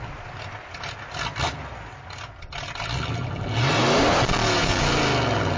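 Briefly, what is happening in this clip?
A vehicle engine revving hard.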